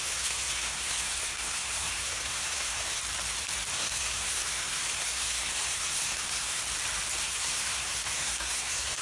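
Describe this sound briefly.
Steady rain falling on leaves, an even hiss with occasional louder drips ticking close by.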